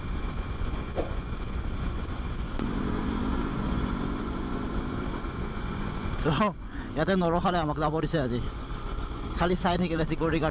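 Single-cylinder KTM RC sport motorcycle cruising at steady speed, its engine hum buried under heavy wind rumble on the rider's camera microphone; a steady engine tone comes through in the middle. A man talks over it in the second half.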